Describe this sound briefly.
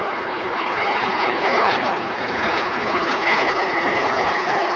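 Jet airliners on final approach passing low overhead one after another.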